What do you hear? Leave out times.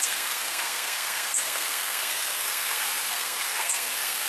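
Steady rain falling: an even hiss.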